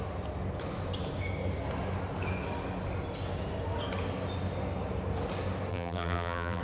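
Badminton rackets hitting a shuttlecock, sharp hits every second or so, with short high squeaks of court shoes on the floor, over a steady low hum and faint chatter echoing in a large hall.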